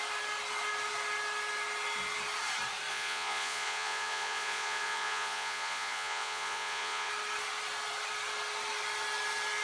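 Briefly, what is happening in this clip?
John Frieda Salon Style 1.5-inch hot air brush switched on and blowing.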